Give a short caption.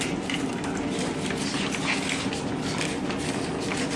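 Small dogs eating rice off disposable plates on a tile floor: scattered light clicks and scrapes of plates and claws on the tiles, with mouthing and licking, over a steady low hum.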